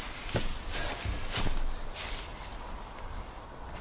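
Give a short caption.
River water sloshing and trickling around a caught muskellunge held in the water for release, over a low rumble of water against the camera.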